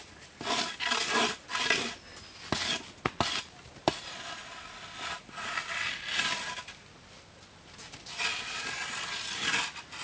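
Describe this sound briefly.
Bamboo pole scraping and rattling against hard dirt ground in repeated bursts.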